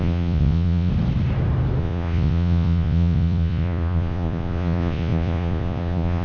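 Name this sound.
motorcycle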